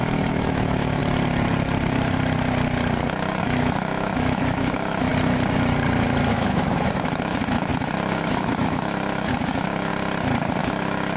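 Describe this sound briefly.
Briggs & Stratton Animal single-cylinder four-stroke kart engine running on track, heard from onboard.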